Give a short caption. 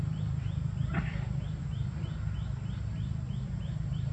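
Outdoor ambience: a steady low rumble under a fast, even ticking and a thin, steady high whine.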